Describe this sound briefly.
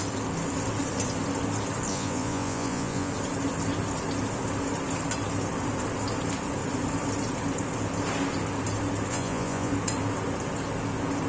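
Brinjal slices sizzling as they shallow-fry in oil in a metal kadai.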